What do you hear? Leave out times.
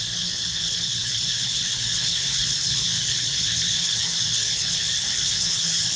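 Steady, high-pitched chorus of insects, unbroken throughout.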